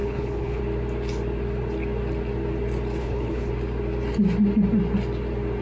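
A person chewing a mouthful of wrap, with faint wet mouth clicks over a steady low hum. About four seconds in comes a quick run of four short closed-mouth hums, "mm-mm-mm-mm".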